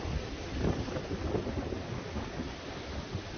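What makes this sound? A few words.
wind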